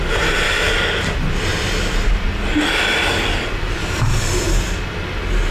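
A woman's audible breaths during a yoga vinyasa, three long breaths a couple of seconds apart, with a soft knock of the body on the mat about four seconds in.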